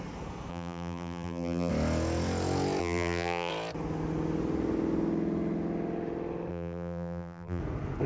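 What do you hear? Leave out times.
A 2022 Ford Mustang Mach 1's 5.0-litre V8 running through an aftermarket Steeda mid pipe and active exhaust as the car drives alongside, the note swelling and easing with the throttle.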